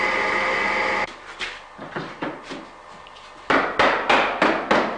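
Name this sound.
hammer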